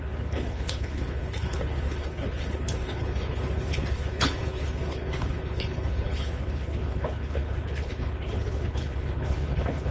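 Eating by hand: fingers mixing rice and curry on steel plates, with soft squelches, scattered small clicks and chewing, over a steady low hum.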